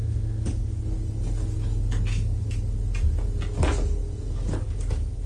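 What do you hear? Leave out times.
A kitten climbing a padded floor chair and jumping onto a cat-tree post.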